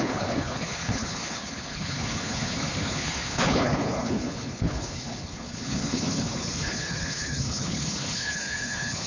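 Explosions from a burning crashed vehicle: two loud bangs about four seconds apart, the second followed by a smaller pop. Near the end a car alarm beeps three times in short steady tones.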